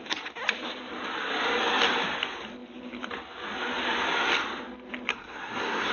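Toy RC car's small electric motor and gears whirring as it drives across a plywood floor, swelling and fading several times as it speeds up and slows, with a couple of clicks about half a second in.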